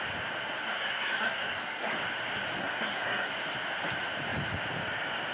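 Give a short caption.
Passenger train running along the track, heard from an open coach doorway: steady rolling noise of steel wheels on rails with a constant high-pitched ring, and irregular low knocks as the wheels pass over rail joints.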